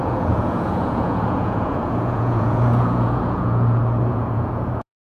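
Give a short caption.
Street traffic noise with a motor vehicle engine running nearby, a steady rumble with a low hum.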